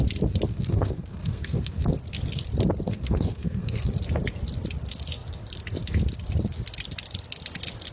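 Water splashing and dripping off a stainless-steel vegetable-grinder head as it is rinsed clean, in irregular splashes.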